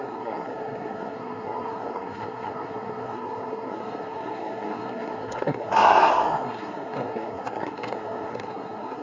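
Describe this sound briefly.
Steady mechanical hum.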